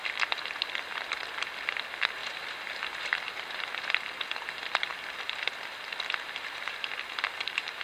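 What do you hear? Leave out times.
Water drops pattering on leaves and forest litter: many small irregular ticks over a faint steady hiss.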